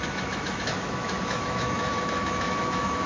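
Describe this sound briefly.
TCM horizontal hydraulic baler running with a steady mechanical hum. A few sharp clanks break in.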